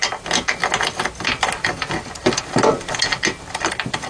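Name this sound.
metal parts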